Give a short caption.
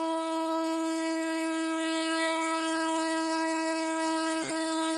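Motor and propeller of a 1.6 m Zagi foam flying wing running at a constant throttle during a hand-held static thrust test. It makes a loud, steady, high-pitched drone that holds one pitch throughout.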